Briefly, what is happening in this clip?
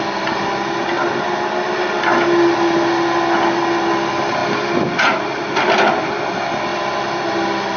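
Komatsu PC160 hydraulic excavator's diesel engine running steadily under digging load.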